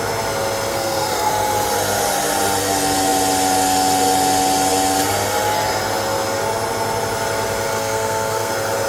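Upgraded electric fuel pump for a Kawasaki Ninja H2 running steadily with a whine, pumping against fuel pressure raised by boost on a rising-rate regulator while drawing about 11 to 13 amps. Its pitch drops slightly about two seconds in and comes back up about five seconds in.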